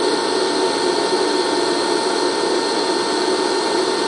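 Steady hiss of a scratch-started TIG arc from a small 110-volt inverter welder running at about 80 amps, with a faint steady high tone over it.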